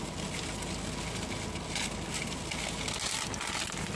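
Paper receipts rustling and crinkling as they are handled: a brief rustle about two seconds in, then a denser spell of crinkling from about three seconds to four and a half, over a steady low hum.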